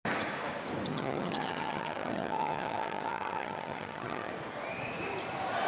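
Basketball being played on an indoor court: a ball bouncing and shoes squeaking on the hardwood over the murmur of an arena crowd.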